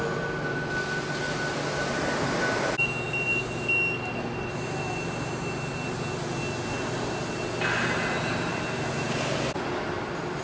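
Steady factory machinery noise: a constant rumbling hum with a thin high whine over it. The mix changes abruptly about three seconds in, again near eight seconds and near ten seconds.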